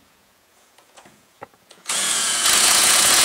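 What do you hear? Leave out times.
Power drill driving long self-drilling Teks screws through a pine framing board into the bus's metal wall, in two runs.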